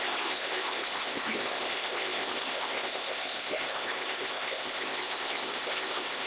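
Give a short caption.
Running water making a steady rushing hiss.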